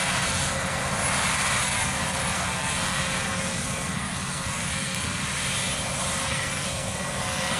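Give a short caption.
Claas Lexion 7500 Terra-Trac combine harvester running under load while cutting barley.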